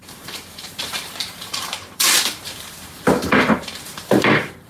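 A block of Japanese curry roux broken apart by hand: soft crinkling, then a sharp snap about two seconds in. Two louder knocks follow.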